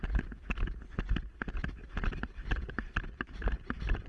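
Dog-vest-mounted GoPro jolting and rubbing with each stride of a moving dog, about three to four knocks a second over a deep rumble of handling noise.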